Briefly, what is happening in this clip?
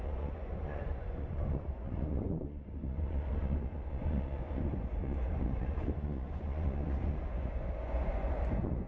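Class 57 diesel-electric locomotive with its EMD two-stroke V12 running as it passes at low speed, its wheels knocking over rail joints and pointwork.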